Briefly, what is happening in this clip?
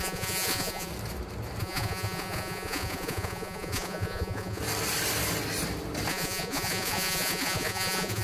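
Polystyrene foam sheet crunching and creaking as snowflake shapes, burned through by a hot nichrome-wire form, are pressed and pushed out of it. Scattered light clicks and rustles run over a faint steady hum.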